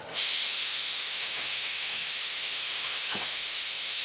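Kitchen tap water running hard and steadily into a plastic bowl already full of water, for rinsing vegetables. The flow starts suddenly about a third of a second in.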